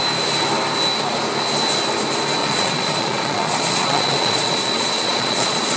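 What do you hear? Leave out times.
Monolayer blown film extrusion line running: a steady machine drone with a high, even whine over a low hum.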